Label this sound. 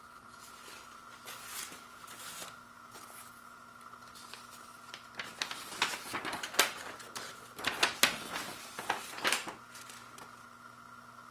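plastic bag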